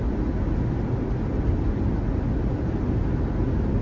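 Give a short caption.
Steady low road rumble inside a moving car's cabin: tyres on a snowy winter road and the engine.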